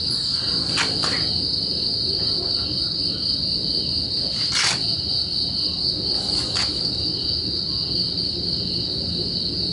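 A cricket's steady, high-pitched trill, with a few short clicks, the clearest about a second in and about five seconds in.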